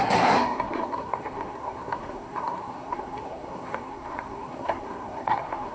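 Slow, cautious footsteps scuffing on a gritty concrete floor, with scattered small clicks and knocks, and a brief louder rustle at the very start.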